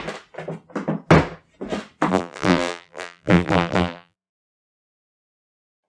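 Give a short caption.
Yucatecan folklórico zapateado: heeled boots striking a wooden dance platform in quick rhythmic runs of heel and toe taps.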